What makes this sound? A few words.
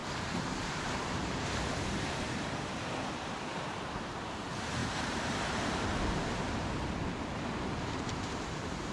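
sea waves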